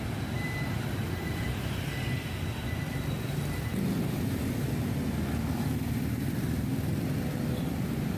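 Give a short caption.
Busy street traffic, mostly motorbikes with some cars, making a steady roar of engines.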